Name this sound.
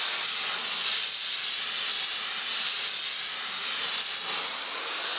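hammer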